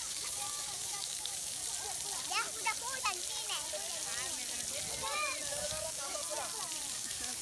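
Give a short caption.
Steady hiss of fountain water jets spraying onto a paved splash pad.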